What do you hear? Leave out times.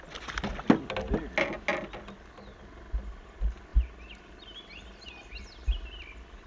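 Low, indistinct voices mixed with scattered knocks and clicks of fishing gear and a cooler being handled in a small boat.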